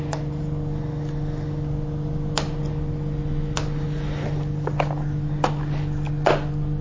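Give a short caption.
Occasional sharp clicks and light plastic knocks of micropipetting work: a pipette and small plastic PCR tubes being handled in a rack.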